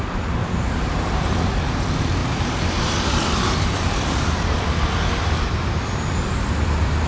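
Road traffic ambience: a steady low rumble of passing vehicles, with a hissing swell that rises and fades about halfway through.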